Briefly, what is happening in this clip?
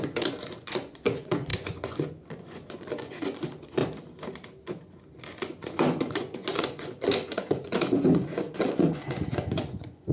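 Scissors snipping through a stiff clear plastic blister pack.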